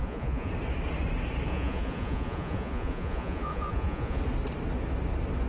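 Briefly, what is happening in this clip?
Steady low rumble of engine and road noise inside the cab of a one-ton truck cruising on an expressway.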